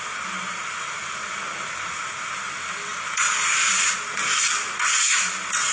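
Metal spatulas scraping across the frosted cold plate of a rolled-ice-cream machine, about four rasping strokes starting about halfway through. Before them only a steady hiss.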